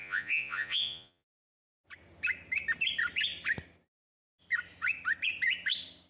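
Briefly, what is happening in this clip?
An Olive-winged bulbul singing.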